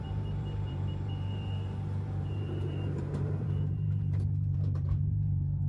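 BTS Skytrain door-warning beeps: a high tone in short and longer pulses for about four seconds, then a few clunks as the doors shut. A steady low hum of the train runs underneath, and the noise from the platform dulls once the doors are closed.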